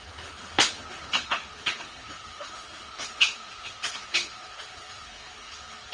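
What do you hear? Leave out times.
Irregular sharp knocks and clanks of a steel sheet being handled and shifted against the floor and wall.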